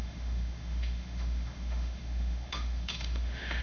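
A low hum that swells and fades almost twice a second throughout, with a few faint clicks in the last second and a half as lead-free wire is handled on a fly hook.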